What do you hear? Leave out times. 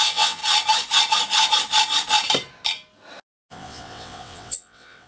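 Hand hacksaw cutting a flat steel bar clamped in a bench vise, with fast, even back-and-forth strokes.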